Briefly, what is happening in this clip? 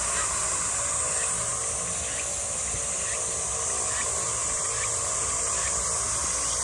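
Steady high-pitched insect chorus.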